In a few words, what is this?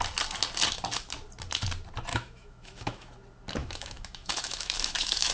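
packaging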